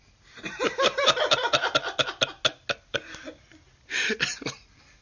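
Person laughing hard in a run of quick ha-ha bursts lasting about two and a half seconds, then a breathy laugh about three and a half seconds in.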